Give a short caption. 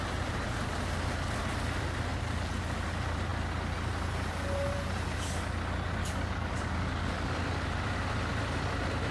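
Scania truck's diesel engine running steadily, with its tipper body raised.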